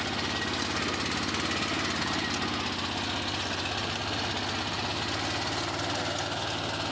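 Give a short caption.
Swaraj Code mini tractor's single-cylinder diesel engine running steadily at idle, with a low, even hum and a light diesel clatter.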